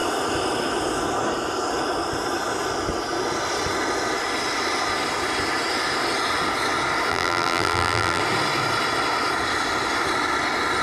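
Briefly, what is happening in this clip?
Cutting torch burning with a steady loud hiss as it cuts off a seized pin that could not be driven out.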